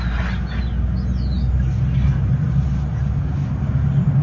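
A few faint bird chirps, short high glides in the first second and a half, over a steady low hum, with a light tap at the very start.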